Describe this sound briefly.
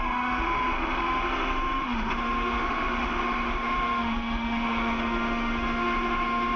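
2013 Yamaha R6's inline-four engine running at speed with wind rush.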